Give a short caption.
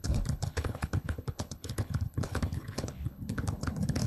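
Typing on a Dell laptop keyboard: runs of rapid key clicks, broken by short pauses and a sparser stretch of scattered keystrokes.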